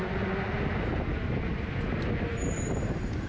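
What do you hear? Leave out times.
Electric bike riding fast on a concrete floor: tyre rumble and wind buffeting on the handlebar camera.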